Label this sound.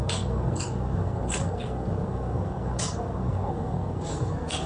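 room tone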